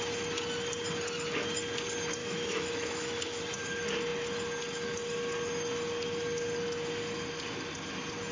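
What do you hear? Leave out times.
L-fold dispenser napkin paper machine with two-colour printing running at speed.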